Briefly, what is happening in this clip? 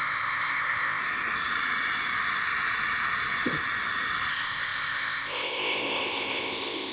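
Gas welding torch flame hissing steadily while heating a motorbike wheel's aluminium bearing housing for welding.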